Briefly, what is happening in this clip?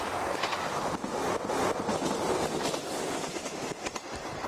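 Diesel multiple-unit trains passing: first a rumble with rapid wheel clicks over the rail joints.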